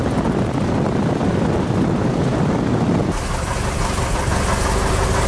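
Cessna 172 floatplane's engine running at low power while taxiing on the water, with water rushing along the float. About three seconds in, the sound changes to a steadier engine hum with more hiss.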